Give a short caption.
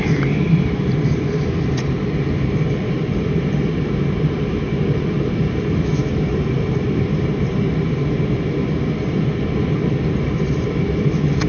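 A steady low rumble at an even level, with a few faint clicks.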